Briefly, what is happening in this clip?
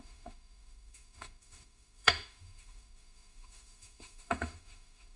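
Wooden rolling pin working soft rice-flour dough on a floured wooden board: quiet rolling, broken by a few sharp knocks of the pin on the board.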